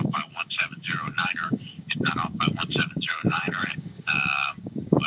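A man's voice heard through a mobile phone on speaker, talking continuously. About four seconds in it holds a drawn-out 'uhhh'.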